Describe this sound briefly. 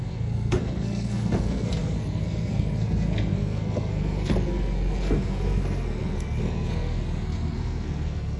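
Heavy diesel engine of a Komatsu bulldozer running steadily while working.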